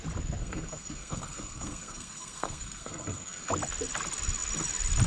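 Small aluminium boat rocking on the river: water slapping against the hull, with irregular light knocks and low buffeting, a little louder near the end.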